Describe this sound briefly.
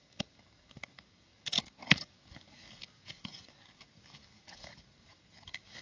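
A small cardboard toy box being opened and handled, with its sealed plastic bags of bricks crinkling.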